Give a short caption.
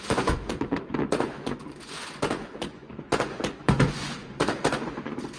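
Many aerial fireworks going off all around, near and far: a dense, irregular run of bangs and pops with no pause, some close bursts louder than the rest.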